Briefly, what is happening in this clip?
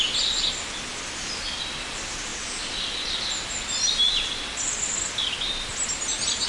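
Many small birds chirping, a dense scatter of short high calls, over a faint steady hiss.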